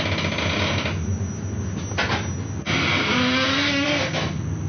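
Passenger train carriage running: a steady low rumble with a faint steady high whine, and a rushing hiss that swells and drops away twice. A short pitched drone sounds a little past the middle.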